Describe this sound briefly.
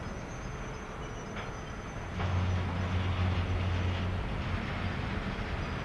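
ET22 electric freight locomotive pulling a train of open wagons away slowly and gathering speed.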